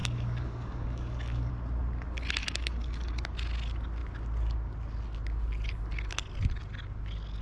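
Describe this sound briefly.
A cat crunching dry kibble: irregular runs of crisp little cracks and clicks, over a steady low rumble.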